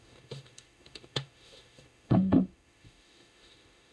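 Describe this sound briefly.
A person drinking from a large plastic bottle.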